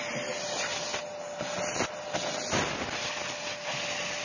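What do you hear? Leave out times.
Vacuum cleaner running with a steady whine and rush of air, its nozzle sucking sand and grit off a bare steel car floor, with a few sharp knocks.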